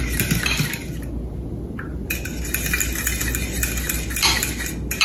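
A metal utensil stirring runny hot wing sauce in a glass bowl, with light scraping and clinking against the glass. The stirring pauses briefly about a second in and ends with one sharper clink.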